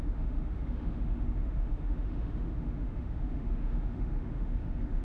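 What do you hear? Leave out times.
Inside the cabin of a 2010 Chevrolet Captiva 2.0 VCDi turbodiesel on the move: a steady low engine drone mixed with tyre and road rumble.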